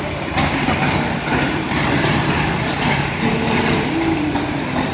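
Hino Ranger concrete mixer truck running steadily while discharging concrete: the diesel engine hums under a continuous rumble from the turning drum and the concrete sliding down the chute.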